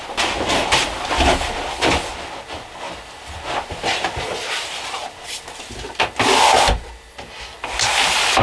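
Footsteps and knocks on wood, then two scraping slides, each ending in a thump, as a small wood-framed cellar window is worked by hand.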